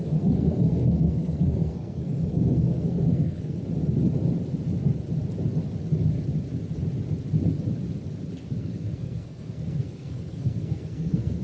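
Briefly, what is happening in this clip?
Rolling thunder from a thunderstorm, rumbling continuously in swells.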